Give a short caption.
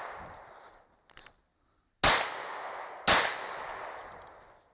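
Glock 26 subcompact 9mm pistol firing in quick strings of two to four shots, with a few single shots between them.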